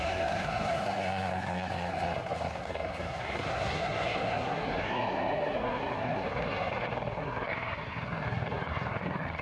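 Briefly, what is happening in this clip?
PZL SW-4 Puszczyk light helicopter in flight: the steady beat of its main rotor under the high whine of its single turboshaft engine. The whine slowly rises in pitch as the helicopter manoeuvres and comes closer.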